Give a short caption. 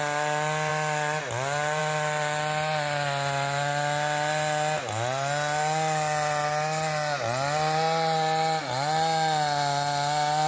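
New West 588 two-stroke chainsaw idling.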